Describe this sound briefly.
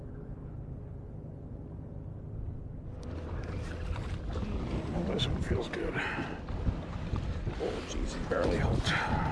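Steady low drone of a distant motorboat engine over the water, with wind on the microphone.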